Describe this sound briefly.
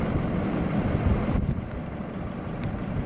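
Strong wind buffeting the microphone in a blizzard, a gusty rumble.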